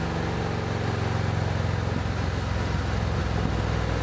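Harley-Davidson 2024 CVO Road Glide ST's Milwaukee-Eight 121 V-twin running steadily on a chassis dyno, its pitch holding level.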